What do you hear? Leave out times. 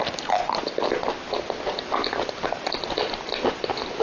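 A person chewing a mouthful of soft coconut-coated milk custard roll.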